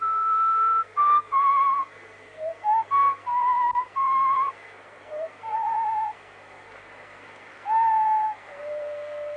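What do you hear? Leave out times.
A person whistling a slow tune in separate held notes with a slight waver, with short pauses between phrases, over a faint steady low hum.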